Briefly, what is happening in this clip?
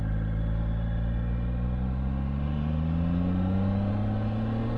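A Triumph Speed Triple 1050's three-cylinder engine, fitted with an Arrow exhaust, accelerating hard up through the gears. The pitch rises and drops back at about four gear changes.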